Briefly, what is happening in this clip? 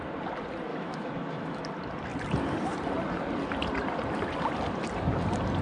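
Kayak on the move on a river: paddle splashes and water rushing along the hull, with scattered small knocks.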